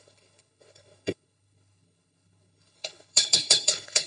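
A metal teaspoon clinking against a stainless steel pot in a quick run of sharp taps lasting about a second near the end, knocking ground cinnamon off the spoon into the pot. Faint soft rustling from the spoon and spice packet comes before it.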